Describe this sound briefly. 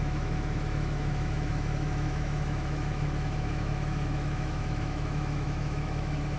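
BMW 320i (E46) straight-six petrol engine idling steadily, heard from underneath the car near the exhaust.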